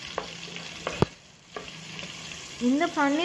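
Sliced onions and a bay leaf sizzling in hot oil in a non-stick pan while a wooden spatula stirs them, its edge squeaking against the pan in rising and falling squeals at the start and again from about two and a half seconds in. A single sharp tap of the spatula comes midway.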